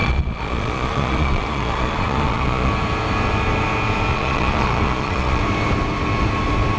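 Simson moped's two-stroke engine running steadily under way, heard from a helmet-mounted camera.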